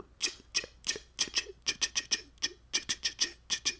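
Beatboxing: a fast run of mouth-made percussion, low thumps mixed with sharp hissing snaps, about four or five a second.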